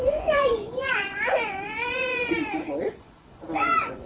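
A small child's voice, faint: one long wavering wail of about two and a half seconds, then a short cry near the end.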